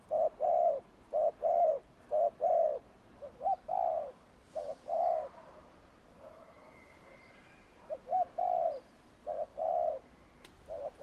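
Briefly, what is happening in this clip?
Spotted dove giving the rapid 'gù' coo.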